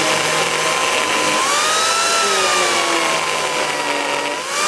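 Angle grinder fitted with an Arbortech Mini Turbo cutter, running and cutting around the end grain of a log to shape a tenon, over a hiss of chipping wood. The motor's whine rises as the cut eases, about one and a half seconds in and again near the end, and sags back as the cutter bites.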